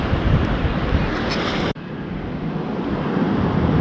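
Wind buffeting the microphone over beach surf, a steady rushing noise that cuts out suddenly about halfway through and then builds back up.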